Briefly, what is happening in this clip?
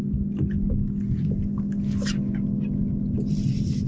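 Bow-mounted electric trolling motor running with a low, steady hum, under scattered light clicks and knocks.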